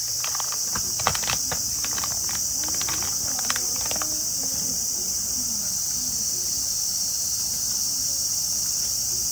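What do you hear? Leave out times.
Cat eating from a ceramic bowl.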